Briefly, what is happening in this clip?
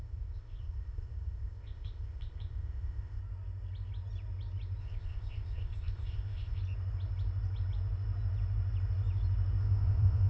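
Small birds chirping in quick runs.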